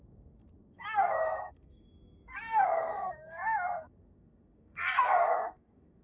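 A cat meowing: four drawn-out calls, each rising and then falling in pitch, with the second and third close together.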